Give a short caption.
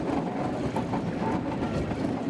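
Quarter-scale miniature railroad cars rolling along the track, heard from aboard the train: a steady rumble of wheels with a continuous clickety-clack.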